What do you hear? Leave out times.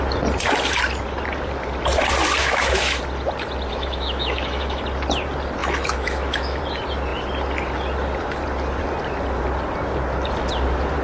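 Flowing river water.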